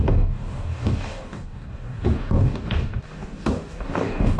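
Polaris Ranger's plastic hood panel being handled and unlatched for removal: scattered knocks and taps, with the loudest, sharpest knock near the end.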